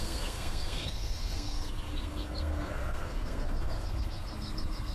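Birds chirping in quick, evenly spaced series over a low wind rumble on the microphone, with a faint low steady hum underneath.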